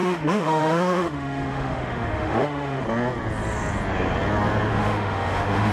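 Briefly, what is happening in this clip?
Dirt bike engine revving hard and easing off again and again as the rider works through corners and straights on a motocross track, heard from the rider's helmet camera.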